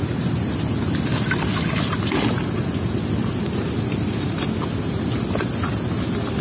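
Fishing net being hauled by hand out of a stream: a few light clicks of the net and water, the sharpest about two and a half seconds in. Under them runs a steady low rumble and a steady high hiss.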